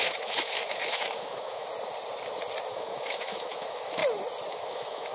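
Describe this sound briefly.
Steady hissing outdoor night background, with occasional rustles and light knocks as sleepers shift on a plastic tarp.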